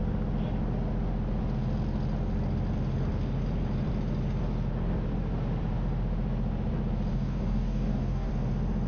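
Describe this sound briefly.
Diesel engine of a Saen Saep canal boat running steadily: a loud, even drone that does not rise or fall.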